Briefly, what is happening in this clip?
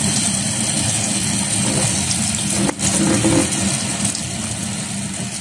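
Tap water running into a stainless steel sink and over a knife blade, rinsing ferric chloride etchant off the steel.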